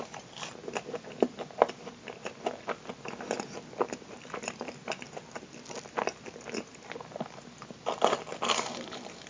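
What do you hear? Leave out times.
Biting and chewing a deep-fried Japanese curry bread (kare pan): crisp crunches of the crispy breaded crust in repeated clusters, with quieter chewing between.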